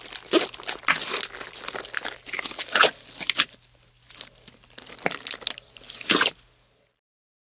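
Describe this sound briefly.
Slime being stretched and squished: sticky, wet clicks, pops and crackles at irregular intervals.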